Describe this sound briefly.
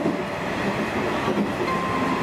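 Nishitetsu electric train running at speed, heard from inside the carriage: a steady noise of wheels and running gear on the track.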